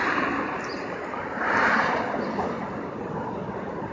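Rushing wind and road noise through an open car window, swelling briefly near the middle.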